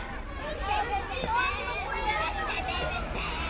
Streliška ulica, Ljubljana - kids on school yard
kids playing on school yard at Streliška ulica.
(Sony PCM-D50, DPA4060)
Ljubljana, Slovenia, 7 November 2012, ~15:00